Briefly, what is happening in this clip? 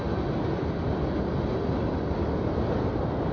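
Freight train cars (tank cars, covered hoppers and boxcars) rolling past, a loud steady rumble and rattle of steel wheels on the rails.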